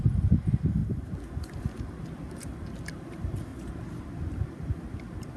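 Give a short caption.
Handling noise of a phone camera being moved and set down.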